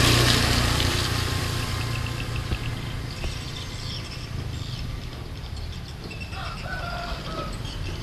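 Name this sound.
vehicle engine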